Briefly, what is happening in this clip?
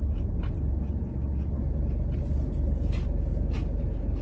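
Steady low rumble of a parked car's idling engine heard inside the cabin.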